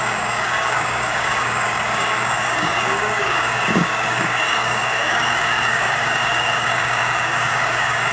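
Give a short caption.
Electric hand mixer running steadily with a single beater stirring natural peanut butter in a glass jar, a constant motor hum and whine.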